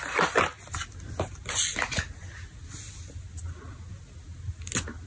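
Tarot cards being handled and flipped: a few soft card clicks and slides, in short clusters near the start, around one and a half seconds in, and once about four and a half seconds in.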